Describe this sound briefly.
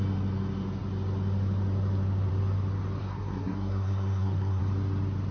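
Engine running steadily at a high, even speed.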